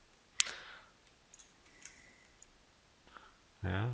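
A computer mouse button clicking once, sharply, about half a second in, then a few faint ticks from the mouse while the 3D model is dragged around; otherwise near silence.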